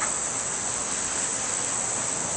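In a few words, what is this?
insects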